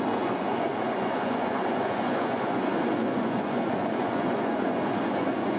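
Ocean surf breaking on a rocky shore: a loud, steady wash of wave noise, played back from a projected video through room speakers.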